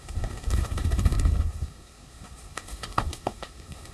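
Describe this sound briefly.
Light clicks and rustles of a feather cat-teaser toy being flicked and dragged across a foam floor mat.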